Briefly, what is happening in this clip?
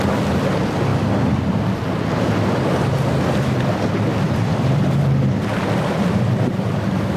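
Doral cabin cruiser running at speed, a steady low engine drone under the hiss of its bow wave and spray, with wind on the microphone.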